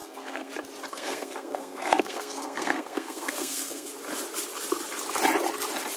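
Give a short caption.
Horse eating, chewing and munching in a dense, irregular run of crunches and rustling.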